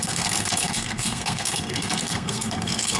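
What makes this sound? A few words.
small objects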